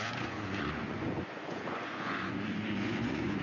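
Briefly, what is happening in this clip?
Four-stroke motocross bikes revving hard as they ride the track, engine pitch rising and falling over and over as the throttle is opened and chopped, with more than one bike heard at times.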